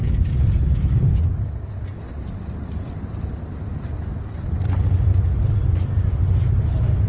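Wind buffeting the camera microphone, a low rumble that dies down about a second in and picks up again a few seconds later.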